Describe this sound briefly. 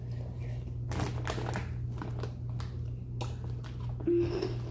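Crunchy spicy chips being bitten and chewed close to the microphone, with crinkling and small crackles throughout.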